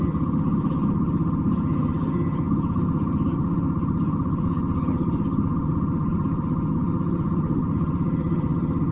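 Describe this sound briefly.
Cabin of a moving LAZ E301D1 trolleybus: the electric traction drive's steady hum of several held tones over road rumble.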